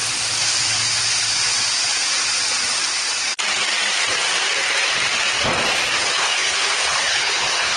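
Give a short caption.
N-gauge model trains running on the layout's track, a steady rolling hiss of small wheels and motors.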